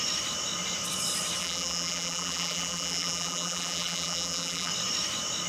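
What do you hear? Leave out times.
A steady, unchanging hum made of several held tones over a hiss.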